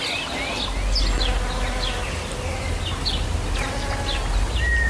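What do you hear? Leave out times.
Small birds chirping and twittering in quick short calls, over a low rumble.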